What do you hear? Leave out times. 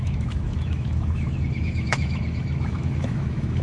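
Rocks being rinsed by hand in shallow flowing creek water: water splashing and trickling, with a couple of sharp clicks and a steady low rumble underneath.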